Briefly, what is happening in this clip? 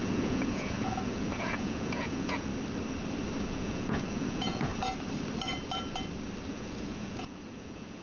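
Camp cooking sounds: a knife chopping on a cutting board in quick, regular strokes, in two runs, between stretches of steady sizzling hiss.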